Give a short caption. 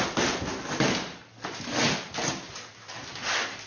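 A large cardboard bike shipping box being handled and opened by hand.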